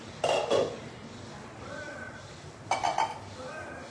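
Cookware clinking and knocking in two short bursts, about half a second in and about three seconds in, with low room noise between.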